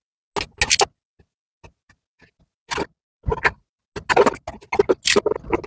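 A small sealed cardboard toy box and its plastic being handled and opened: scattered sharp clicks and short crackles, busier in the second half.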